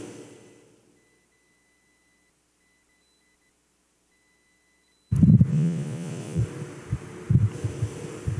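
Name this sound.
microphone handling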